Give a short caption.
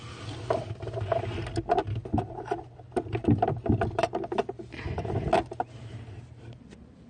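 Small plastic doll accessories handled by hand, giving a busy run of irregular clicks, taps and knocks over rustling.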